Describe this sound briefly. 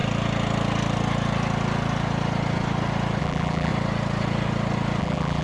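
Craftsman riding lawn mower engine running steadily under way, towing a loaded cart.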